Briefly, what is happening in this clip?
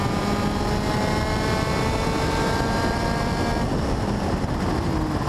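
Race car engine heard onboard under load, with wind and road noise.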